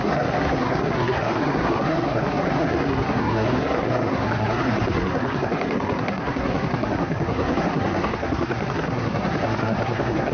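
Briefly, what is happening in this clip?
Japan Ground Self-Defense Force helicopters running, a steady, loud rotor chop with turbine noise that holds at an even level without let-up.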